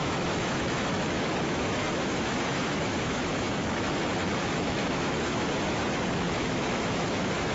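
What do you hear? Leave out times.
HobbyZone Super Cub's electric motor and propeller running right beside the onboard microphone, with air rushing past.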